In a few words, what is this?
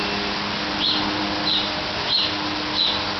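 bird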